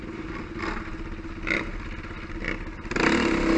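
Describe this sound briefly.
ATV engine running steadily while riding a dirt trail, with several short, louder bursts of clatter and noise.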